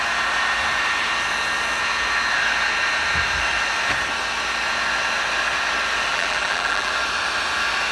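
Handheld electric heat gun blowing steadily, a constant airy rush, as it is swept over wet epoxy resin to move the colours.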